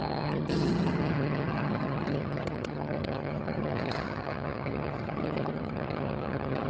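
Fireworks going off all around. There is one loud bang about a second in, then dense, continuous crackling with many scattered sharp pops.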